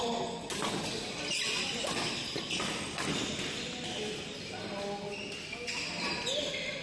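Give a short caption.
Badminton rackets striking a shuttlecock in a doubles rally.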